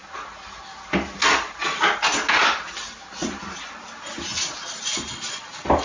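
A run of sharp clattering knocks and clicks, densest and loudest about one and a half to two and a half seconds in, then a few softer knocks and a dull thump near the end.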